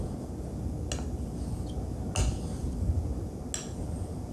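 Hoshi Tombo 6000 kamisori straight razor being honed on a Japanese natural whetstone with a thin Tombo nagura slurry: faint, with three light clicks about a second and a half apart as the blade works the stone.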